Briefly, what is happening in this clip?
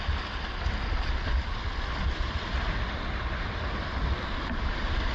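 Creek whitewater rushing and splashing steadily around a kayak, under a low rumble of buffeting on the camera's microphone.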